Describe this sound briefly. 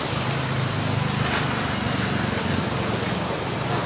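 Outdoor ambience: a steady low engine hum under a constant hiss, with a few faint clicks.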